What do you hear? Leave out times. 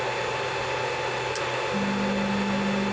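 Creality Ender 5 Plus stepper motors, driven by the silent V2.2 mainboard, auto-homing the axes: a faint low hum that changes pitch in stages as each axis moves and stops, with a few small clicks, over the steady whir of the cooling fans. The motor noise is very quiet, the sign of the silent stepper drivers.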